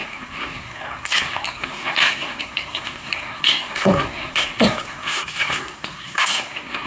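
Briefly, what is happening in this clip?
Mouth-close eating of crispy battered fried chicken: irregular crackling crunches of the coating as it is bitten and chewed.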